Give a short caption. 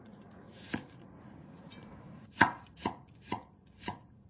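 Chinese cleaver slicing and dicing peeled water chestnuts on a wooden chopping board.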